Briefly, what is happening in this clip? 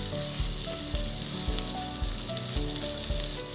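Onions and chopped tomato sizzling in hot oil in a nonstick kadai, stirred with a wooden spatula.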